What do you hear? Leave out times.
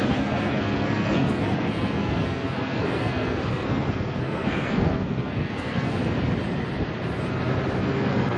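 Snowmobile engine running steadily while under way, over a dense rush of noise.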